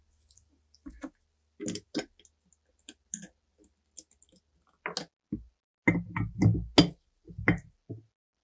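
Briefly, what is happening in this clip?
Steel machine-gun parts clicking and knocking as they are handled and set down on a wooden workbench, at irregular intervals, with a few heavier thumps.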